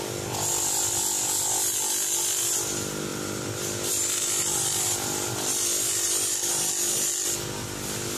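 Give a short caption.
Polishing machine running with a steady motor hum, its spinning wheel giving a high hiss that comes and goes as a brass shower mixer body is pressed against it and turned by hand.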